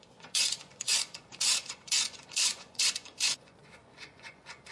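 Hand ratchet wrench with a 14 mm socket clicking through quick strokes, about two a second, as it backs out a brake caliper bolt; the clicking stops after about three and a half seconds.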